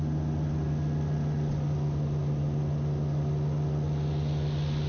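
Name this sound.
airboat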